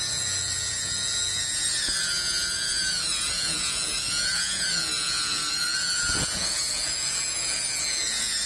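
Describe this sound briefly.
Small handheld electric saw (marble-cutter type) running at speed and cutting along the edge of a door panel, a steady high-pitched whine.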